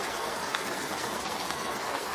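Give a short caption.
Steady rainfall, an even hiss of falling drops that holds at the same level without a break.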